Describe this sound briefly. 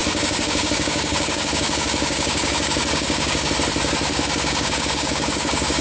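Portable trailer-mounted band sawmill running steadily, its engine drive and band blade sounding as a log is fed through the cut.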